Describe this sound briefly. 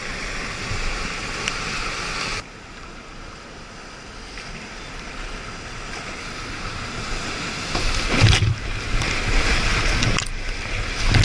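Whitewater rushing and splashing close on the camera as a kayak runs a rapid.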